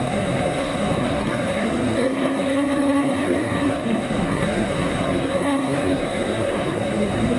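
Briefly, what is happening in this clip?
Motorcycle engine running at speed, heard from a camera mounted on the bike.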